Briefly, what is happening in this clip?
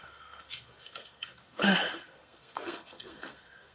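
A hard plastic toy boat hull being handled and turned over, with crumbled styrofoam packing stuck to it: irregular crackles, scrapes and crunches.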